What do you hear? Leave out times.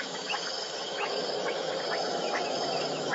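Frog and insect chorus at a waterhole.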